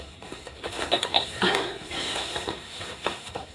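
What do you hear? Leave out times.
Cardboard packaging being handled.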